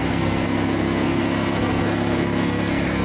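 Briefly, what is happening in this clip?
Aprilia Tuono motorcycle engine pulling along the road, the revs rising and easing off a few times as the rider accelerates and backs off, over a steady rush of wind on the camera.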